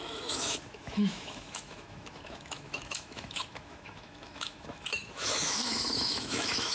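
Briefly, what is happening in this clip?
Close-miked eating sounds: wet chewing, sucking and slurping on a thawed frozen persimmon and a soft ring-shaped food dipped in sauce. They come in irregular bursts with small mouth clicks between.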